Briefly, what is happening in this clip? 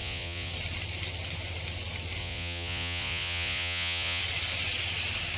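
Beef, potato and tomato pieces sizzling in a nonstick frying pan on a gas stove.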